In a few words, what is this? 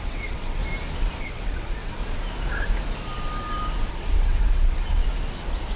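insect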